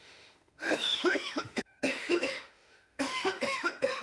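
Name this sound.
cough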